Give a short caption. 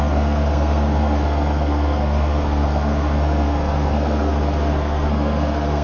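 Steady low hum with an even hiss over it, unchanging throughout: background room noise from a running fan or similar appliance.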